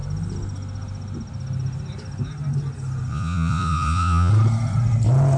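A car engine running and revving as the car is driven hard around a tight tarmac course, with tyres squealing briefly around the middle. The engine note climbs as it accelerates near the end.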